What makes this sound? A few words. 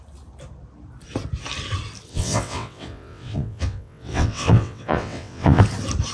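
knife chopping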